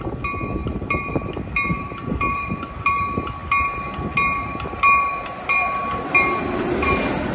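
Bell of an arriving Caltrain commuter train ringing steadily, about three strikes every two seconds, over the low rumble of the train. The ringing stops about six seconds in and a hiss rises as the train comes alongside.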